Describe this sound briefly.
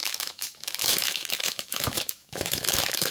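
Thin plastic packaging wrap crackling and crinkling as it is peeled and torn off a model car's box, in irregular handfuls with a couple of short pauses.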